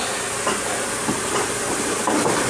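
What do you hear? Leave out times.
Steady background hiss with about six light, scattered clicks and knocks of objects being handled.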